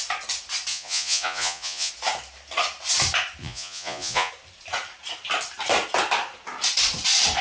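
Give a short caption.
A Labrador mother and her five-week-old puppy moving about on a wooden floor: a busy run of short claw clicks, taps and scuffles.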